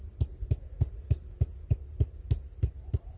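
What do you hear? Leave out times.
A thin wooden stick being tapped down into hard, dry soil.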